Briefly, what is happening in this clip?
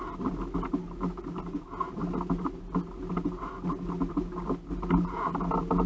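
Close-up tackle and hull noise aboard a kayak while a fish is being reeled in: a steady run of small rapid ticks and rubbing from the fishing reel and gear against the hull.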